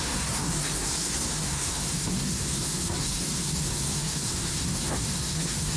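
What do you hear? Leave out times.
Saddle-tank steam locomotive running along the line: a steady rush of wind, steam hiss and wheels on rail with a low hum and a few faint clicks.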